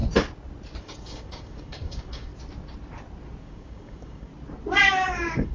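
Soft faint ticks and one click from a makeup brush working on the cheek, then a house cat meows once, briefly, about four and a half seconds in.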